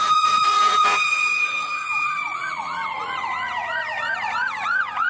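Emergency vehicle sirens from a fire engine procession. A loud steady siren tone holds for about the first second, then winds down slowly in pitch, while a second siren runs a fast yelp of about three rising sweeps a second.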